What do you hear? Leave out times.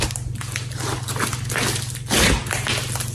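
Hands squishing, stretching and poking a thick red slime mixed with clay, giving irregular sticky crackles and pops.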